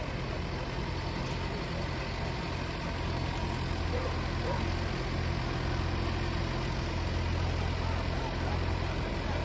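Diesel engines of a Valtra 6550 and a New Holland tractor running hard under load as the two pull against each other in a tug-of-war. It is a steady low drone that grows a little louder about four seconds in.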